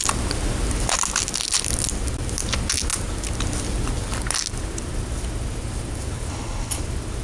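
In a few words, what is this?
crinkling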